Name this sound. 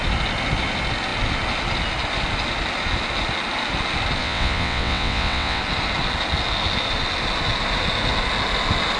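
magnetic drill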